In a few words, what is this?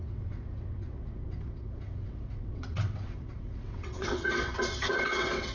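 kitchenware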